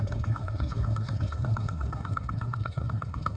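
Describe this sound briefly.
A 1920s Kyko hot air (Stirling) engine utility motor, made by The Model Engineering Co., running steadily with a fast, even mechanical clatter from its piston and flywheel drive.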